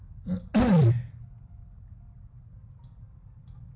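A man's short, loud vocal noise about half a second in, falling in pitch, followed by a few faint clicks.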